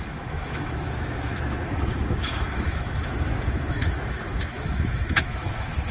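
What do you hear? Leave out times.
Light metallic clicks and taps as steel gas burners are fitted into a furnace burner plate.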